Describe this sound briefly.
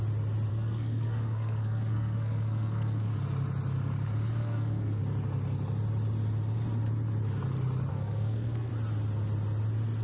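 T-55 tank's V-55 V12 diesel engine running loudly and steadily under way.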